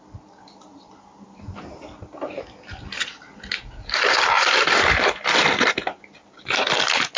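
Crispy fried chicken crackling and crunching as it is pulled apart and bitten, in two loud bouts: one of about two seconds starting about three and a half seconds in, then a shorter one near the end.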